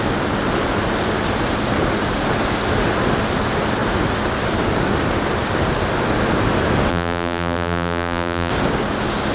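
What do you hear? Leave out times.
Loud, steady wind rush over an onboard camera on a Bixler 2 foam FPV plane in flight, with the faint steady hum of its brushless motor (Turnigy 1400kv) and 8x5 propeller under it.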